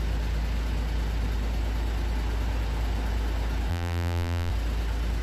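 A steady low engine drone at idle, unchanging throughout.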